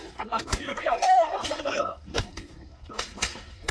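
Small fireworks going off: a string of sharp bangs and pops, about six in four seconds, the loudest a little past halfway and near the end, over faint voices.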